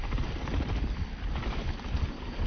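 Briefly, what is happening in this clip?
Mountain bike riding down a dirt singletrack trail: a steady rumble of wind and tyre noise on the camera's microphone, with the knocks and rattle of the bike over rough ground.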